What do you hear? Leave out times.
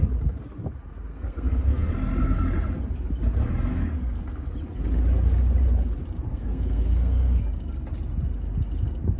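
Forklift engine running as it carries a wooden crate to a pickup and lowers it into the bed, the low rumble swelling and easing in several long stretches.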